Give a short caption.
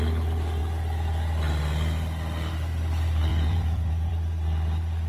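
Small crawler bulldozer's diesel engine running continuously under load while it pushes earth with its blade and backs up, its pitch rising and falling several times as the load changes.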